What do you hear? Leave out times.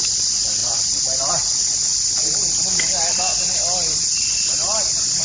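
Steady high-pitched insect chorus.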